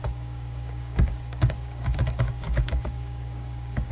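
Computer keyboard being typed on in short, irregular runs of key clicks, with a louder click near the end, over a steady low electrical hum.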